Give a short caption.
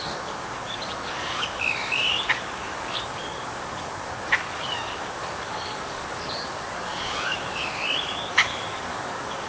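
Birds chirping and singing, with short calls and rising-falling phrases, over a steady background noise, broken by a few sharp clicks at irregular intervals.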